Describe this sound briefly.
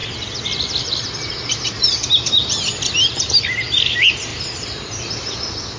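Songbirds singing.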